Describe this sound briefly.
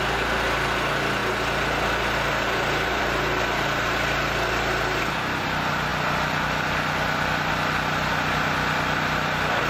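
Small gasoline engine driving a cold-water pressure washer pump, running steadily.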